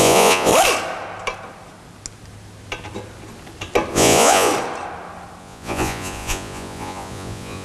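A power tool run in two short bursts about four seconds apart, its pitch dipping and rising under load, spinning out the two 17 mm brake caliper fasteners, followed by a few light metallic clicks as the caliper is handled.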